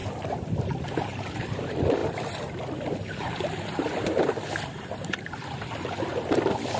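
Choppy sea water slapping and splashing against the side of a boat's hull, with a louder splash every two seconds or so.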